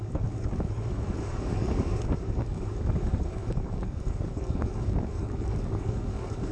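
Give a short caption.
Wind buffeting the microphone of a bicycle-mounted GoPro at riding speed: a loud, steady low rumble.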